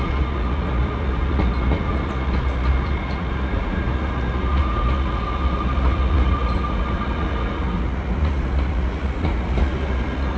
Lanxess Arena, Deutz, Köln - flags and trains
platform above track bed, flags clinking in the wind, trains passing
(tech: Olympus LS5 + Primo EM172 binaural)
Cologne, Germany, May 2012